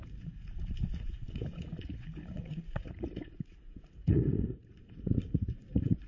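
Sea water sloshing and gurgling against an action camera's waterproof housing at sea, with scattered small clicks and louder low surges of water about four seconds in and again near the end.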